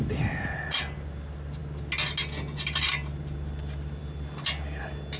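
Metal-on-metal clinks of a spanner working the nut of a Peugeot 206 exhaust clamp as it is tightened: a few sharp clicks about a second apart, some in quick clusters, over a steady low hum.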